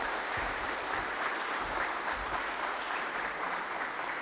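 Audience applauding, an even, sustained clapping from many hands.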